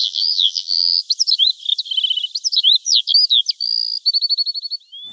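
A bird singing: a fast, varied run of whistled notes, sweeps and short trills that cuts off suddenly about five seconds in, after which a faint low hum is left.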